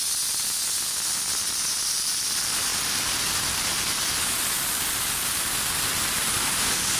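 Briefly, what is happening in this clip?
CO2 laser cutter cutting through 20 mm wood, its air assist hissing loudly and steadily from the cutting head.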